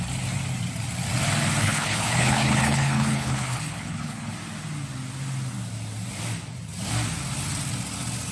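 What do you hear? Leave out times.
Monster truck engines revving hard, the pitch climbing and falling as the trucks race over the dirt course.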